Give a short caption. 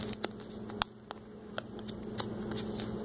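Fingers unrolling a tiny rolled-up paper message: faint, scattered paper rustles and small clicks.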